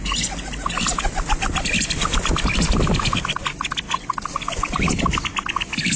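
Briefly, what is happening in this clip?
Mandarin ducks calling with short notes, ending in a quick run of four short calls. Under them are steady clicking and crackling.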